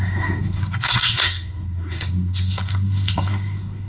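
PSA AR-15 rifle with a CMMG .22LR conversion kit being handled by hand: a quick run of loud metal clacks about a second in, then a few lighter, separate clicks of its parts.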